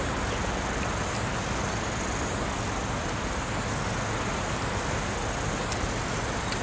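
Steady background noise: an even hiss with a low rumble underneath and no distinct events.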